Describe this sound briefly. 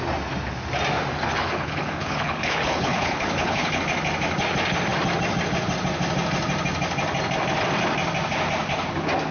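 Diesel demolition excavators running under load, with concrete crunching and rubble falling as the machines break up the building.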